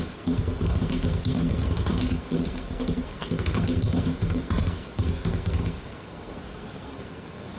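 Typing on a computer keyboard: a quick run of key clicks that stops about three-quarters of the way through, leaving faint room tone.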